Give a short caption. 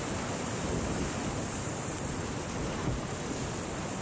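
Whitewater river rapids rushing steadily, heard close up from the kayak.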